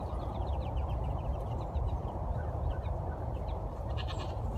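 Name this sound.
goat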